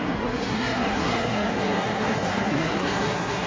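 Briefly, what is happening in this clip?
Boeing 767-300 freighter's twin jet engines at takeoff power on the takeoff roll.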